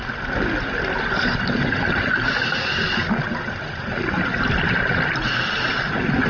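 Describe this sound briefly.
Scuba diving underwater, heard through a camera housing: a diver breathing through a regulator.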